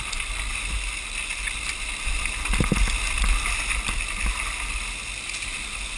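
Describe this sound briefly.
Mountain bike rolling over a dirt trail, heard from a camera on the following bike: a steady low wind rumble on the microphone with knocks and rattles over bumps.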